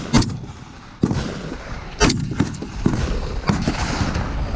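Rifle gunshots on a shooting range: about half a dozen sharp shots at irregular intervals and of uneven loudness, the loudest a little past two seconds in.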